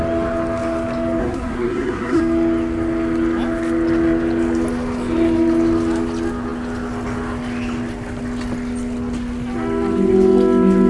Viña del Mar, Valparaíso, Chile - Tsonami sound performance at laguna Sausalito
Viña del Mar, laguna Sausalito, sound performance for 16 instruments on pedal boats, by Carrera de Música UV and Tsonami artists
(Sony PCM D50, DPA4060)